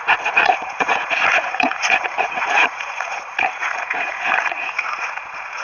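Footsteps of skeleton spiked shoes crunching and clicking irregularly on the ice of the track, over a steady hiss.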